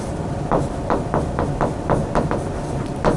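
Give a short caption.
Chalk writing on a chalkboard.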